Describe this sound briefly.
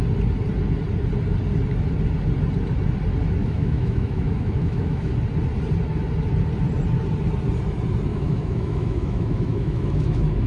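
Steady low rumble of a car driving along a road, heard inside the cabin: tyre and engine noise.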